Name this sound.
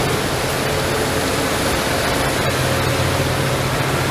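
train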